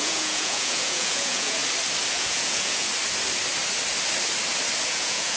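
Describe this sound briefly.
Small waterfall pouring over rock ledges into a shallow pool: a steady, even rush of falling and splashing water heard close to the falling sheet.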